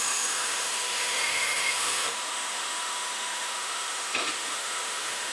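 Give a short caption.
Bandsaw running and cutting a wooden guitar body blank, the blade hissing steadily through the wood over a steady motor whine.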